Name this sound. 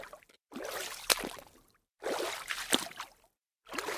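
water splash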